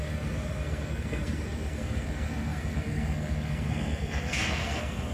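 Heavy diesel engine of the Cometto girder transporter running at a steady idle, a low even hum, with a short hiss about four and a half seconds in.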